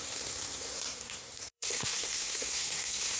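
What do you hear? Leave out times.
Sliced shallots and curry leaves sizzling in hot oil in a nonstick pan, with a wooden spatula scraping and clicking against the pan as they are stirred.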